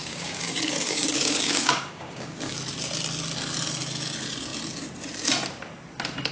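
Paper pull-tab strip being torn off a MacBook Air 15-inch box: a long tearing rip that ends sharply about one and a half seconds in, a second weaker rip, then a few light clicks and taps of the box being handled.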